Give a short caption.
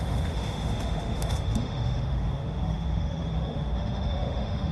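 Night insects trilling steadily in a high, even chorus over a steady low rumble.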